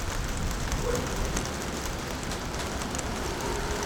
Poznan, Piatkowo district, bus stop on Strozynskiego Str. - rain on bus stop roof
rain drops on plastic roof + street noise